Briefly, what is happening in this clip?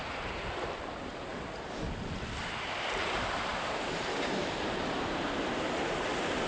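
Ocean surf breaking and washing up a sandy beach, swelling and easing as each wave comes in, with wind buffeting the microphone.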